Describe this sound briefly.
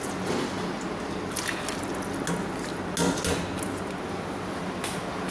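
A pot of water at a boil as basmati rice is added, a steady bubbling hiss under a few light clinks and knocks against the pot.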